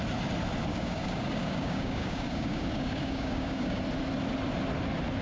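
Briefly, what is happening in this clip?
A vehicle engine running steadily with a constant hum.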